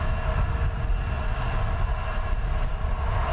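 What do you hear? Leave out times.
The twin CFM56-3 turbofan engines of a Boeing 737-400 at takeoff power as it starts its takeoff roll: a steady jet roar with a deep rumble and a whine of fan tones over it.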